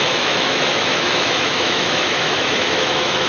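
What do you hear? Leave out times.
Steady, loud din of spinning-mill machinery running together on the mill floor: an even rushing hiss with a faint steady hum underneath.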